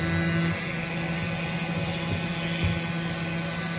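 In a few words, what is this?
air scribe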